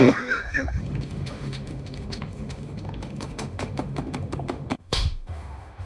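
Cat lapping water from a drinking glass: a quick, even run of small wet laps, about four or five a second, over a faint steady hum. A short loud burst comes near the start, and another sharp one about five seconds in.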